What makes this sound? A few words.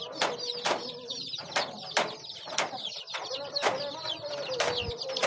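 chicks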